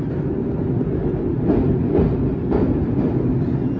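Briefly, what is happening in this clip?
A New York City Subway 4 train running, heard from inside the car: a steady, loud rumble of wheels on rail under a low motor hum.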